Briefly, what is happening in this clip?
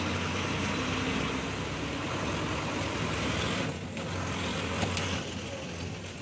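Lorry engine running steadily with road noise, heard from inside the cab while driving.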